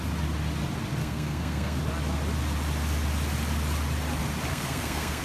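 Tour boat's engine running with a steady low drone, under a haze of rushing water and wind on the open deck. A few faint voices are heard near the start.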